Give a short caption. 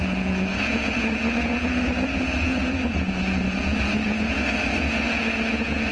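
Sand rail engine running under load while driving across sand dunes, its pitch rising and falling with the throttle, over a steady rumble of wind on the microphone.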